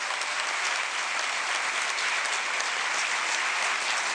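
Audience applauding, a dense steady clapping that holds through the whole stretch.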